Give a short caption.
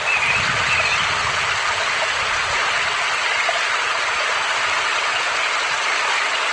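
Steady rush of running water, like a stream. Faint short high notes are scattered over it now and then.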